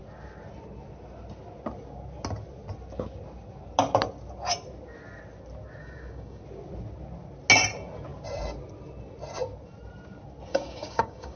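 Metal spoon scraping and tapping against a steel pot and a plastic chopper bowl as a cooked chicken mixture is transferred: scattered clinks and knocks, the loudest about four and eight seconds in.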